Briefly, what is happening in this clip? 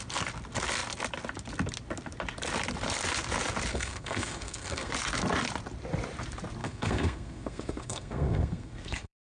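Plastic wrap on a cardboard parcel crinkling and rustling in irregular bursts as it is handled.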